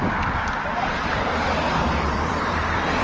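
Road traffic going by on the highway beside a roadside stop: a steady low rumble with a vehicle's tyre hiss swelling as it passes near the end.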